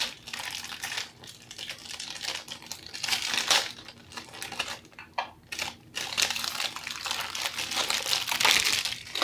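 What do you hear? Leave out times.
Plastic wrapper of a small Oreo cookie packet crinkling in irregular rustles as it is handled and the cookies are taken out onto a plate.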